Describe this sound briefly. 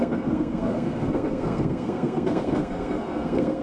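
Local one-man railcar running at speed, heard from inside the carriage: a steady rumble of steel wheels on the rails with a clickety-clack over the rail joints.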